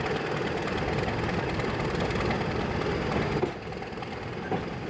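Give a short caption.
Class 31 diesel-electric locomotive's English Electric V12 engine running steadily as it moves slowly along with its train.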